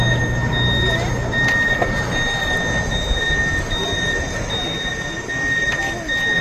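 Car-body traverser's warning beeper sounding a steady run of high beeps, each about half a second long, while the traverser is in motion. A low drive hum underneath fades out about a second in, over crowd murmur.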